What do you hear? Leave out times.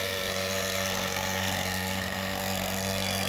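Four-stroke engine of a converted Thunder Tiger Raptor RC helicopter running steadily as the helicopter lifts off and hovers low.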